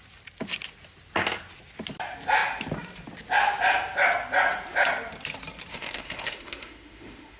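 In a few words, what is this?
dog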